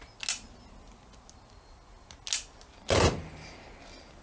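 Automatic self-adjusting wire stripper snapping as it strips insulation off twisted-pair cable: two sharp clicks about two seconds apart. A louder, heavier clack follows about two and a half seconds in as the tool is set down on the steel bench.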